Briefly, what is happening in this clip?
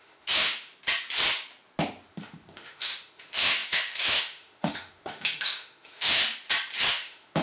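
Mossberg 500 pump-action shotgun being worked by hand: sharp metallic clacks of the fore-end racking the action back and forth, in quick clusters separated by short pauses.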